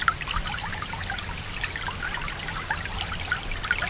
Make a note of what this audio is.
Streamlet (extremely subtle,soft & magical)
At the National Park of Germany. Normalized +6db.
magical-streamlet, subtle-streamlet, soft-streamlet, streamlet